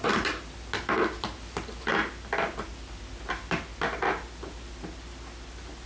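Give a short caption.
Hands and pliers tightening a small bolt and nut on a plastic costume panel.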